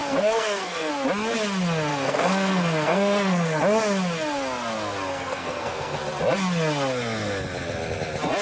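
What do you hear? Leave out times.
Tuned Kawasaki KDX 200 single-cylinder two-stroke engine with an expansion-chamber exhaust, revved over and over.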